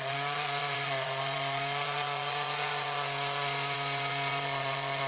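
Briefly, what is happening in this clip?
Stihl MS362 C two-stroke chainsaw with a modified muffler, cutting through a thick log at full throttle, its pitch held steady under load.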